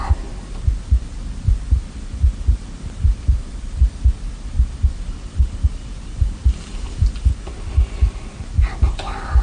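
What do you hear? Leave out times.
Heartbeat heard through a stethoscope: steady, regular low thuds with a muffled quality.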